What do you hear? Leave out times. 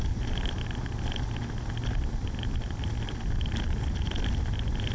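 Motorcycle engine running along at road speed, heard from a camera on the bike, with a steady engine note that swells a few times and wind rumble on the microphone.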